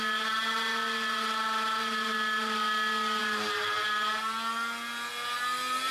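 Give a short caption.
Corded electric drill mounted on a homemade pantograph woodcarving machine, running with its bit cutting into a wooden board. The motor's whine sags and rises in pitch as the cutting load changes.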